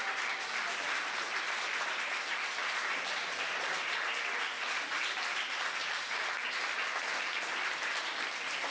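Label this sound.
audience applause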